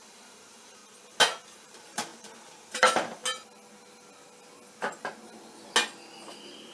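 Aluminium idli steamer, its plates and domed lid and a steel serving plate clanking and clinking while the steamed ragi idlis are taken out: about nine sharp metal knocks, some in a quick cluster about three seconds in, a few ringing briefly.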